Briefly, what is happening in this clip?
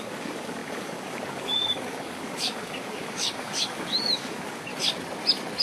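Songbirds singing.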